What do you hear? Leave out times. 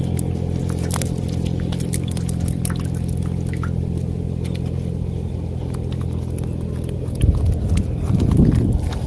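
A steady low engine hum.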